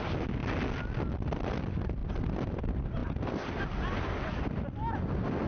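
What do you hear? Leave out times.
Loud, steady rush of air buffeting the camera microphone during a tandem skydive freefall, with faint shouts breaking through the wind now and then.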